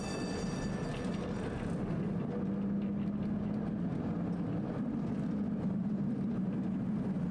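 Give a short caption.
Historic 1947 PCC streetcar running on its rails: a steady low running hum from the motors and gearing that drifts in pitch as the speed changes.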